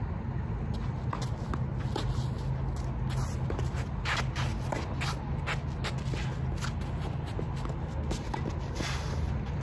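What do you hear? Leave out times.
A steady low rumble throughout.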